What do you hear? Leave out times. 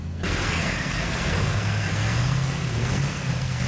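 Rock crawler buggy's V8 engine revving up and down repeatedly under load as it claws up a muddy slope.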